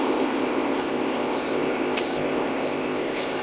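A steady low hum over an even hiss, with one faint click about two seconds in.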